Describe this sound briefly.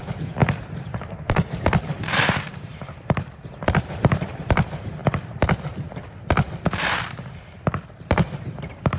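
A 200-gram, 16-shot consumer firework cake firing.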